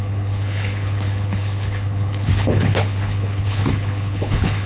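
Bubble wrap around a large cardboard box crinkling and crackling as the box is handled and tipped onto its side, with a few sharp crackles in the second half over a steady low hum.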